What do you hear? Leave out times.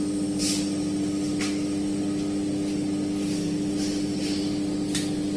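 A steady, even hum, like a motor or fan running.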